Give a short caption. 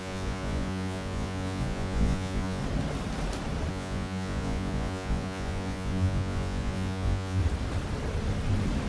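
Steady heavy rain falling, with low thunder rumbling in several slow swells.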